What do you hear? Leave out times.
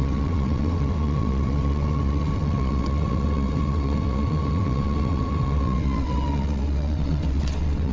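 Boeing 737 turbofan engine running at takeoff power, heard from the cabin as a loud, steady rumble with a steady whine during the takeoff roll.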